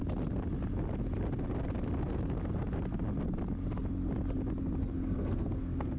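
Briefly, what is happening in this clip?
Motorcycle engine running at a steady, low road speed, with wind noise on the microphone.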